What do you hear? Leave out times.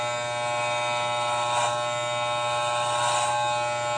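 Corded electric hair clippers buzzing steadily as they shave hair close to the scalp, with brief rasping flares now and then.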